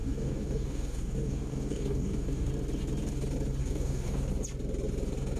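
Car engine running steadily, a low even hum heard from inside the cabin.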